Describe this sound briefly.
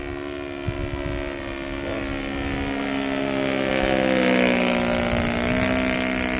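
Seagull Models Extra 260 RC plane with a YS 120 glow engine on a straight pipe, turning a 16x6 propeller in flight. It makes two fly-bys.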